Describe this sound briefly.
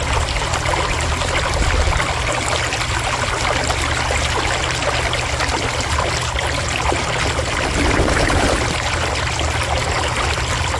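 Water running and trickling steadily into a koi pond, with a low rumble underneath.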